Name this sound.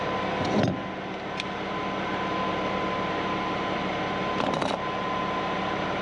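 machinery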